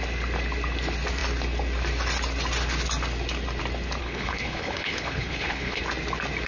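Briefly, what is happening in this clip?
Thick pumpkin porridge with glutinous rice bubbling in a pot on the stove, its bubbles bursting in scattered soft pops over a low steady hum.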